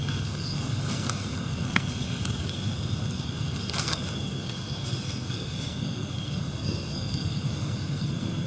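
Night outdoor ambience: insects chirring in steady thin high tones over a low steady hum, with a few faint clicks and a short rustle about three and a half seconds in.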